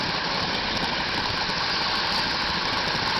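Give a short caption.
Marx electric toy train running around the layout, heard from a camera riding aboard: a loud, steady running noise of its electric motor and metal wheels on the metal track.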